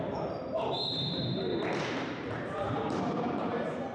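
Indoor basketball game in a gym hall: the ball bouncing on the hardwood floor and players' voices echoing, with a high squeal about a second in, typical of a sneaker on the court.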